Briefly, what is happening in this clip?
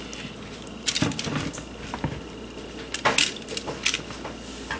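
Wet squishing with scattered clicks and taps as hands press marinated whole tilapia and sliced peppers and onions into a foil-lined baking pan, over a steady low background hum.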